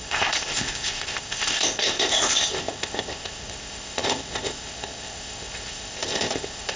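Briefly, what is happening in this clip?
Needle-nose pliers clicking and scraping against wire leads and the metal chassis of a tube radio as a component lead is bent over.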